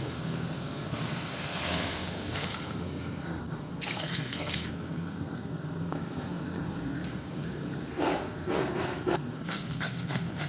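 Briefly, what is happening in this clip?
Kitchen sounds at a stovetop pot: water splashing into the pot, with scattered sharp knocks and clinks of utensils against the pot.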